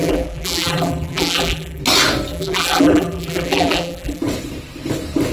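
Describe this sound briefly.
A metal spatula stirring chunks of chicken in spice paste around a wok, scraping and rubbing on the pan in repeated uneven strokes.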